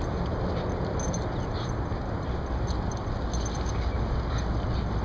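Two dogs play-fighting on grass, with faint scuffling and scattered light ticks, over a steady low rumble of wind on the microphone.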